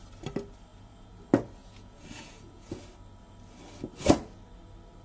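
Old wooden planks knocking against each other as they are handled and one is laid down on the others: a string of sharp wooden knocks, the loudest a little under one and a half seconds in and about four seconds in, with a brief scuff between them.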